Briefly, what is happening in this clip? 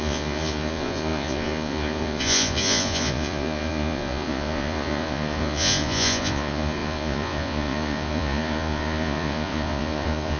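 Steady flight-deck noise of a Boeing 737-700 in descent: a constant rush of airflow and engine drone with a steady low hum.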